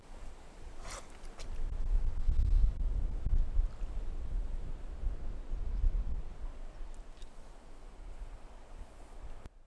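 Wind buffeting the microphone on a windy lakeshore: a loud, gusting low rumble that builds about two seconds in. Shallow lake water moves at the shore underneath, and the sound cuts out briefly just before the end.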